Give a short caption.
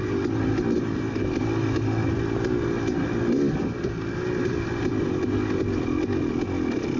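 2018 KTM 250 XC-W TPI fuel-injected two-stroke single running under load on a trail ride, revs rising and falling with the throttle.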